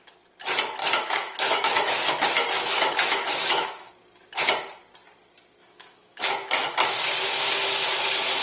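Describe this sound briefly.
Food processor chopping herbs, garlic and lemon zest in pulses.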